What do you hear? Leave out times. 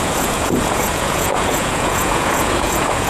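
Insects chirping faintly in a steady, quick repeating pattern over a steady background hiss, broken by a few sharp clicks.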